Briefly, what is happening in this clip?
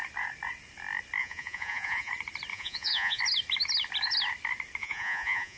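Chorus of frogs calling: a steady run of quick, pulsed croaks.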